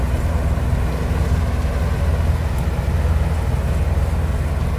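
Combine harvester running steadily as it cuts a mustard crop: an even, deep engine drone with a constant hum.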